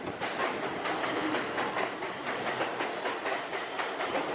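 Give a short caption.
A New York City Subway R142 train pulling into an underground station, with a steady clatter of steel wheels over the rail joints.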